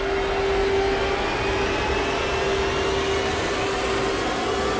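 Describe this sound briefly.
Trailer sound-design build: a dense rushing noise under one held drone note, with a thin whine slowly rising in pitch, at a steady loud level.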